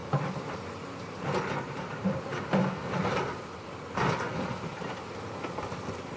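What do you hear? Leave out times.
Cat 329E excavator working a pile of concrete demolition rubble: its diesel engine runs steadily under repeated loud knocks and clatter of the steel bucket and broken concrete slabs, coming in clusters with short lulls between.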